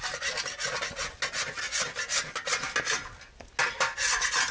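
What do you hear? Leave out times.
A metal spatula scraping across a hot iron saj griddle in quick repeated strokes as flatbread is turned on it.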